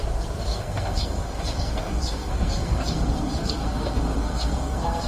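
Open-air trackside ambience: short, high, falling chirps from wildlife repeat about twice a second over a steady low rumble.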